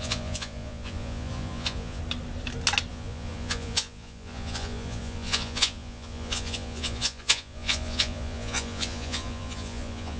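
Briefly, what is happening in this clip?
Irregular small clicks and taps of fingers picking at the tape and cable connector on a Mac Mini's hard drive, scattered through the whole stretch.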